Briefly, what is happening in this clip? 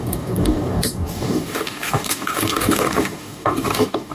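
Handling noises from working on a subwoofer's amplifier plate: wires and parts rubbing and scraping, with scattered light clicks and knocks.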